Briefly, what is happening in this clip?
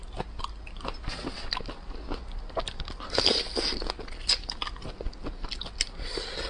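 Eating sounds: biting and chewing raw marinated prawns, with many short wet clicks and crunches.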